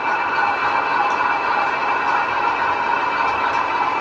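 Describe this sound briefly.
Model railway train of VTG TEA tank wagons running steadily on the layout, a continuous rolling hum of wheels and locomotive with a few faint clicks.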